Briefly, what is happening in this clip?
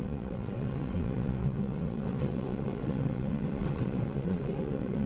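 Empty wind-turbine freight cars rolling steadily past at speed: a loud, continuous rumble of steel wheels on the rails.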